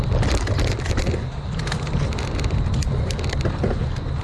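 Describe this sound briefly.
Mountain bike rolling along a dirt forest trail: a steady low rumble of tyres on the ground with frequent clicks and rattles from the bike and trail.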